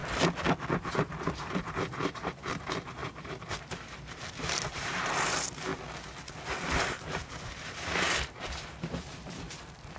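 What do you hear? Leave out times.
A large sponge loaded with soapy suds squeezed and kneaded by hand: wet squelching and crackling foam.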